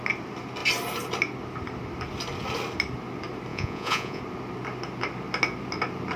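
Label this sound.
wooden carving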